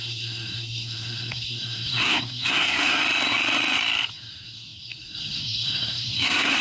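DeWalt 20V cordless reciprocating saw, running on a low battery, cutting through sago palm frond stems in short bursts: a short one about two seconds in, a longer one lasting about a second and a half, and another near the end. A steady high cicada drone runs underneath.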